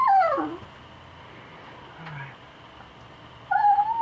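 Yorkshire terrier giving one short whine that slides down in pitch, straining to reach a butterfly it cannot get at.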